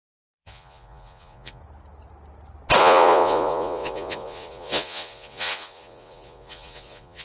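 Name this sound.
shotgun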